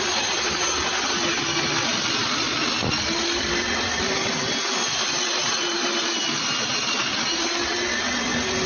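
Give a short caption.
Table saw starting up and running, ripping thin wooden strips; its pitch rises and falls as the wood is fed through the blade.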